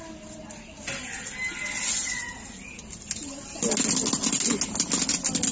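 Chicken curry boiling hard in an iron pot over a wood fire: rapid, dense bubbling and popping that starts suddenly a little past halfway and is the loudest sound. Before it there is a quieter stretch with faint bird calls.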